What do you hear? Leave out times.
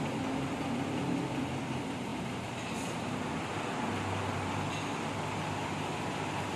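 Bus engines running in a terminal yard.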